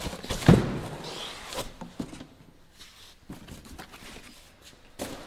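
Several thumps and knocks, the loudest about half a second in, with rustling and scraping between: heavy suspension parts being handled and set down.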